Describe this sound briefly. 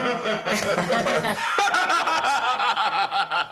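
Laughter.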